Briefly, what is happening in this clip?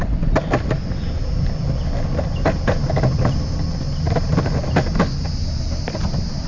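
Longboard wheels rolling on a concrete sidewalk: a steady low rumble, with sharp clicks as the wheels cross the joints between the slabs.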